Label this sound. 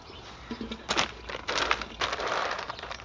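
plastic bag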